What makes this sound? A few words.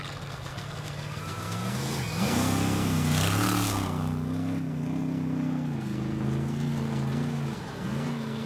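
race truck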